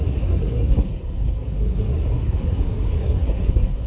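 Motorcycle and scooter engines running at low speed in a slow-moving column, heard from a helmet-mounted camera as a steady low rumble.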